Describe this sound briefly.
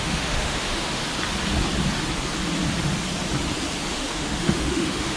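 Steady rushing of a small creek running over rocks, with a few faint footfalls on a dirt and leaf-litter path.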